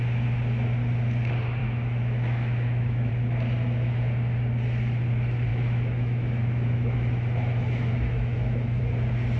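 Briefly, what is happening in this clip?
A loud, steady low hum.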